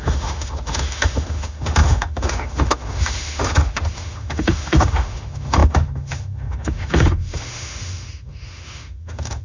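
Plastic compression fitting on a water line being screwed by hand onto the back of an RV city water inlet: irregular clicking, creaking and rubbing of plastic parts, with a few sharper clicks.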